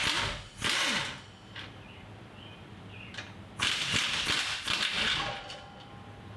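Impact gun hammering out the rusty 14 mm bolts that hold the rear sway bar's bushing bracket, in two rattling bursts: one that stops about a second in and a second, longer one about four seconds in.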